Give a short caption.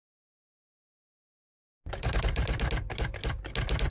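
Typewriter keys clacking in quick runs of clicks, three stretches of typing with dead silence between them.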